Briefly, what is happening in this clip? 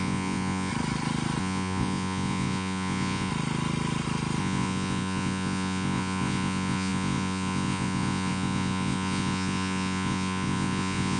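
Motorcycle engine idling steadily.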